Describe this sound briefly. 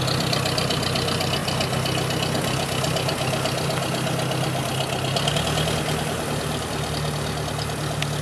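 Ford tractor engine running steadily and fading as the tractor pulls away.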